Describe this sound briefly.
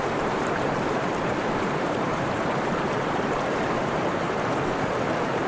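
Steady, even rush of running water, as from a stream.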